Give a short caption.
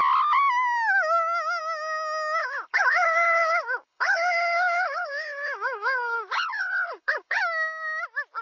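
A series of loud, wavering howls that glide up and down, broken by short yipping passages and a few brief pauses, ending on one long held howl. They are made to call coyotes and draw a reply.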